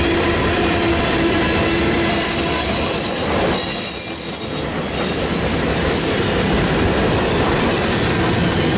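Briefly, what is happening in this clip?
Freight cars of a mixed freight train rolling past, a steady rush of wheels on rail with high-pitched wheel squeals that come and go.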